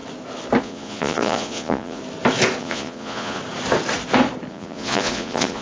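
Chef's knife chopping red and green bell pepper on a plastic cutting board: a string of irregular knocks, roughly two a second.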